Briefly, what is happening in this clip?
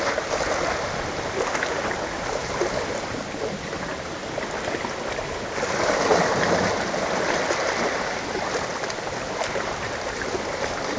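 Small waves washing up a beach.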